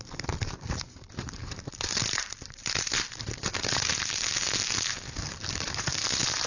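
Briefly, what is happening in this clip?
Crispy, thin soap slices being broken and crumbled by hand.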